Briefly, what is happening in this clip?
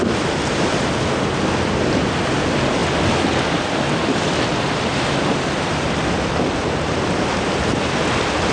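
Surf and breaking waves with wind on the microphone, under the drone of outboard motors as boats power through rough inlet water.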